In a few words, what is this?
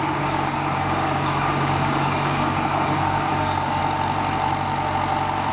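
tractor engine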